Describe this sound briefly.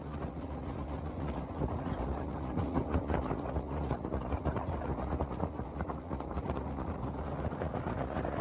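Motorboat running across open water: a steady engine drone with heavy wind buffeting the microphone.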